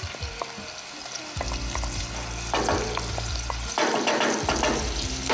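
Finely chopped onion sizzling in hot melted butter in a steel saucepan. A wooden spatula knocks and scrapes in the pan as the onion is stirred, and the sizzle swells louder now and then.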